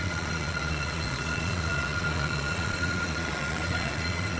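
Steady low rumble of engines and motorbike traffic at a closed railway level crossing, with a continuous high-pitched tone running through it.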